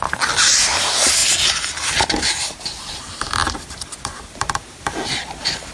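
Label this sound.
book page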